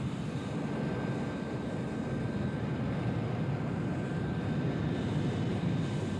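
Northrop F-5's twin General Electric J85 turbojets running as the fighter taxis on the ramp: a steady jet noise with a thin high whine held through it, coming up sharply at the start.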